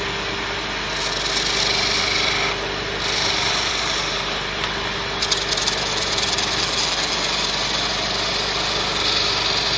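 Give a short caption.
A wood lathe's electric motor starts up and runs with a steady hum while a hand chisel cuts and scrapes the spinning mahogany handle.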